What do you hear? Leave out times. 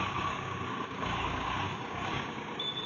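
Swaraj 744 FE tractor's three-cylinder diesel engine running steadily just after starting, as the tractor moves off under power. This is the test run after its gearbox carrier unit was rebuilt.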